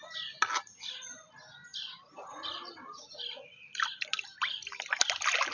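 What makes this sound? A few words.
fish splashing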